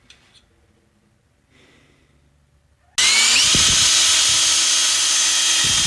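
A few faint knocks of wood blocks being placed, then about halfway through an electric drill with a paddle mixer starts suddenly, stirring a bucket of liquid. Its whine rises quickly to a steady high pitch and keeps running.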